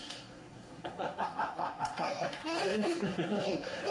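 A baby laughing in repeated short bursts, starting about a second in and growing louder near the end.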